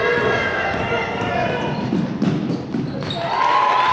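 Basketball bouncing on a hardwood gym floor during play, a few sharp bounces, under voices of players and spectators calling out.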